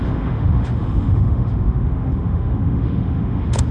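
Steady low rumble of outdoor city background noise, with one sharp click near the end.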